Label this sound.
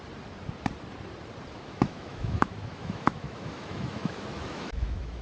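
sticks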